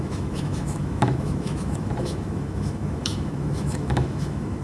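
Whiteboard marker drawing on a whiteboard: a series of short, scratchy strokes and light taps of the tip, over a steady low room hum.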